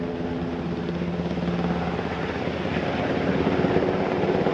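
Navy MH-60S Seahawk helicopter running: a steady engine drone with rotor noise, growing gradually louder as one flies low over the flight line.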